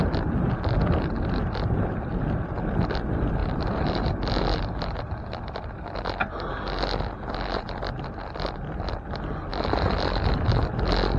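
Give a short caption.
Wind buffeting the microphone and rolling noise from a bicycle on the move, with scattered rattling clicks throughout.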